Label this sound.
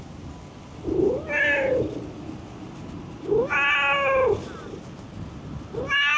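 cat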